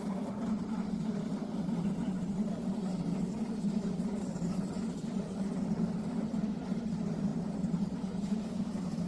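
Red DB S-Bahn electric multiple-unit train running past close by: a steady, loud drone from its motors and running gear on the track.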